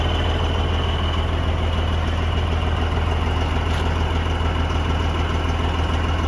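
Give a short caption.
Peterbilt 377 truck tractor's diesel engine idling steadily.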